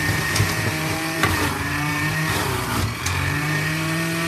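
Electric centrifugal juicer motor running, juicing carrots and apples. Its hum dips in pitch and climbs back about three times as it takes the load, with a few sharp clicks.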